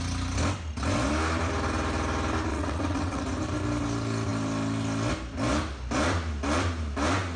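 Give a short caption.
High-performance Mazda 13B two-rotor rotary engine starting for the first time on an open header: the starter cranks briefly.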